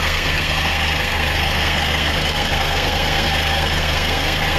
Sound effects > Other mechanisms, engines, machines
clip auto (15)
Toyota, Avensis, Auto